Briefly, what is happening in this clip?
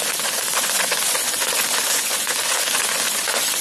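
Cubes of marbled beef sizzling in hot oil in a cast-iron skillet: a steady hiss with dense fine crackling.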